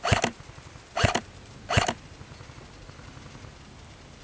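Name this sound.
airsoft gun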